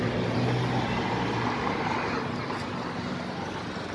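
A motor vehicle's engine running with a steady hum, loudest in the first two seconds and then fading.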